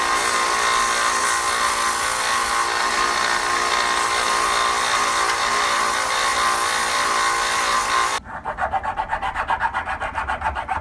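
A small bench belt sander running steadily as a maple burl pipe bowl is ground against its narrow belt. About eight seconds in it cuts off suddenly, and quick back-and-forth strokes of a hand file rasping the wood take over, several a second.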